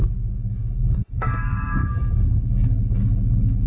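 A steady low rumble, broken by a sudden brief dropout a little over a second in. Right after the dropout comes a bell-like ringing tone with several steady pitches that lasts about a second and fades.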